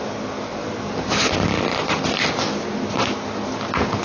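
Pages of a picture book being handled and turned: paper rustling for about a second, then a few short taps and clicks as the book is moved.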